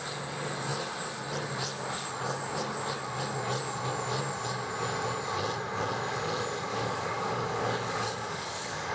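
Competition pulling tractor's engine running loud and steady, with a high thin whine that slides down in pitch near the end.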